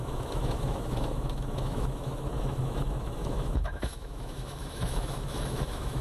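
Steady low rumble of a moving vehicle with road noise and wind on the microphone, and a single knock about three and a half seconds in.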